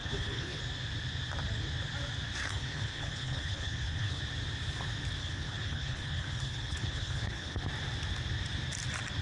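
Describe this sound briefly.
Insects droning steadily in the forest in two high, even tones, over a low rumble.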